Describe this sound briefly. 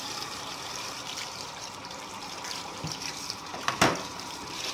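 Tap water running and splashing over a vacuum cleaner's cloth dust bag in a sink as it is rinsed and turned by hand.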